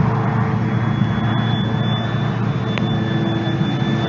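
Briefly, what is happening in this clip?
Electric motor and propeller of a distant FMS 1700 mm Corsair radio-control warbird climbing: a faint, steady high whine over a low hum.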